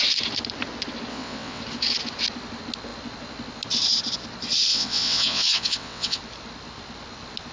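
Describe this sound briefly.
Union Super 36 ceiling fan coasting down after being switched off.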